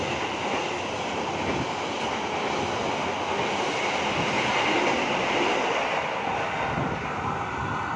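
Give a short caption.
KA Taksaka express passenger train passing at speed on the adjacent station track.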